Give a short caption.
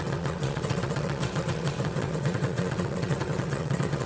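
Arctic Cat big-bore two-stroke snowmobile engine running at a fast idle just after a cold start at about 20 below zero.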